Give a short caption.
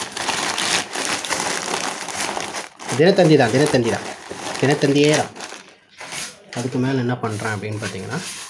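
Sheets of newspaper crumpled, crinkled and pressed into a cardboard box as padding, filling the gaps around the packed bags.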